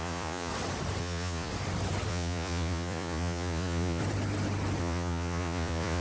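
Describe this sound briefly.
Off-road vehicle driving through a shallow river.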